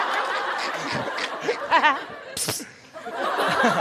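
A live studio audience laughing together, loudest at the start and dying down over about three seconds, with one short, sharp burst from the crowd shortly before the end.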